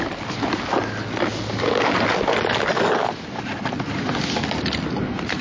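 Rummaging through a fabric backpack for a fish scale: rustling and scraping of the bag and the gear inside, with a few sharp clicks and knocks and a denser stretch of rustling in the middle.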